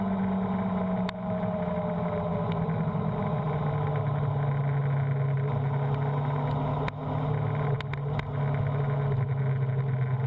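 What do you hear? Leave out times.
Honda CBR929RR's inline-four engine running at track speed under heavy wind rush.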